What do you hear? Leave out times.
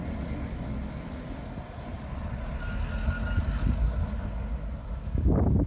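Low, steady rumble of an idling diesel engine.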